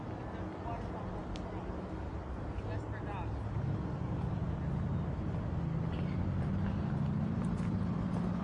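Street ambience: a vehicle's engine hum on the road grows louder from about three and a half seconds in and peaks near the end, with a few short high chirps earlier.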